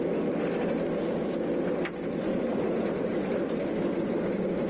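Steady drone of an E8 diesel locomotive on the move, heard from inside its cab: engine running and wheels rolling on the rails. There is a single sharp click about two seconds in.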